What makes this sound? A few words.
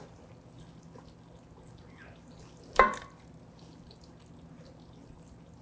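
ladle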